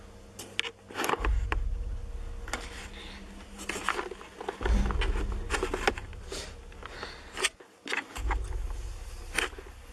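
Deep rumbling booms, each swelling up suddenly and fading away, repeating about every three and a half seconds like a slow horror-film pulse, with scattered sharp clicks and knocks over them.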